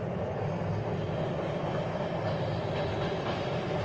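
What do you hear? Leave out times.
Freight wagons loaded with tank containers rolling past over a railway overpass.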